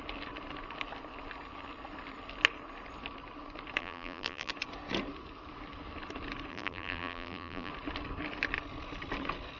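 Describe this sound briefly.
Trek Fuel EX 7 full-suspension mountain bike riding over a gravel singletrack: tyres running on loose stones and the bike rattling, with many sharp clicks and knocks over a steady hum.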